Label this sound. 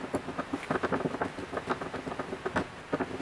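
screwdriver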